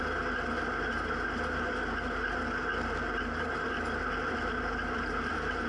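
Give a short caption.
Zetor 7340 tractor's four-cylinder turbo diesel engine running steadily while driving along, heard from inside the cab.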